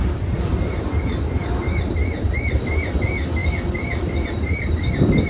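Loaded coal hopper cars of a coal train rolling slowly past with a steady low rumble of wheels on rail. A short high squeak repeats about three times a second from about half a second in, and a heavy low thump comes shortly before the end.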